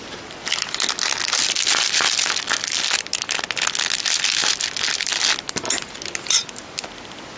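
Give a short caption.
Foil trading-card packs crinkling and being torn open.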